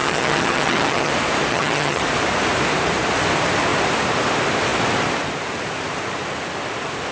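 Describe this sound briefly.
The South Fork Yuba River in flood, white water rushing in a steady, dense wash of noise.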